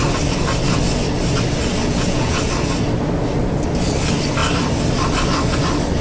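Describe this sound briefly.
Graphite pencil sketching on paper.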